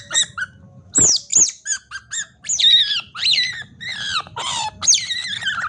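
Young otter calling in a rapid series of high-pitched squeaks and chirps, many of them falling in pitch. The calls stop shortly before the end, once it takes the feeding bottle.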